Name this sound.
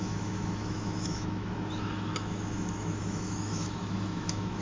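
knife sharpening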